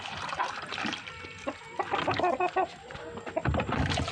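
Rhode Island Red hens clucking, a run of short calls about two seconds in, with a short dull thud near the end.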